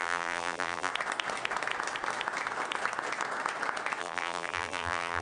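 Applause from a small seated audience of about twenty people, with the separate hand claps distinct.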